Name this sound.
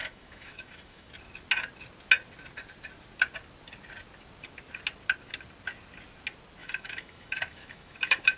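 control arm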